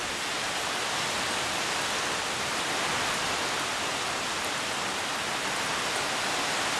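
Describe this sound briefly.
Steady, heavy rain falling on garden foliage, pattering on palm fronds and broad leaves.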